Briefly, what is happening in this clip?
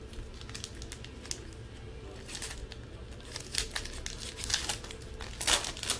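A trading-card pack wrapper being torn open and crinkled in the hands.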